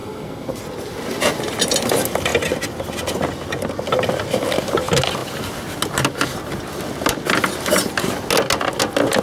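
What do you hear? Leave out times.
Hands working a rubber headlight dust cover onto the back of a motorcycle headlight housing.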